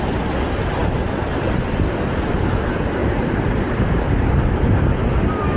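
Wind buffeting the microphone, with the rush of surf on the beach behind it.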